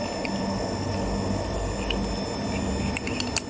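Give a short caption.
Cats eating dry kibble: scattered small crunches and clicks over a steady low hum.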